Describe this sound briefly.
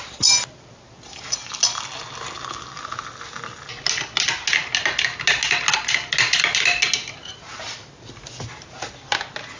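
A teaspoon and glass clinking.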